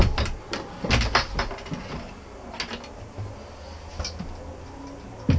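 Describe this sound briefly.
Wooden cabin door to a sailboat's head being opened.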